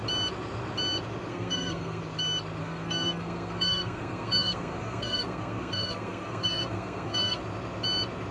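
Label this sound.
warning buzzer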